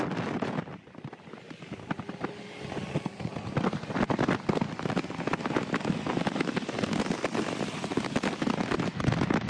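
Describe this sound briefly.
A car driving at speed, with wind and road noise rushing and crackling on the phone's microphone.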